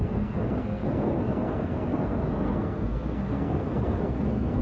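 A column of diesel farm tractors driving past close by, engines running steadily with tyre rumble on the road.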